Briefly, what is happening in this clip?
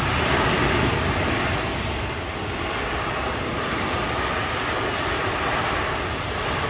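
Jet engine noise from a Lufthansa Boeing 747-8's four GEnx turbofans as the jumbo jet lands and rolls out.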